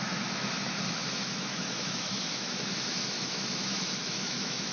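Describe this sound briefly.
New Holland TR98 combine's diesel engine and threshing machinery running steadily under load while its unloading auger empties soybeans into a truck.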